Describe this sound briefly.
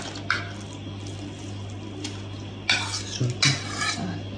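Metal spoon clinking and scraping against a ceramic bowl as khoya is scraped out into a pot of milk.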